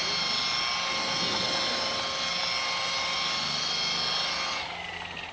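A loud, steady mechanical whine with several high tones cuts off sharply about five seconds in. Short bird chirps follow near the end.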